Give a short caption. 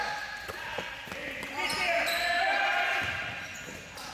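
Basketball game in a large gym: a ball bouncing on the hardwood floor amid players' and onlookers' voices, echoing in the hall.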